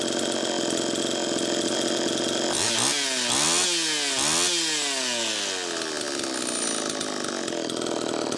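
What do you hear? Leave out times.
Homelite Super EZ two-stroke chainsaw engine idling steadily while its carburetor is tuned.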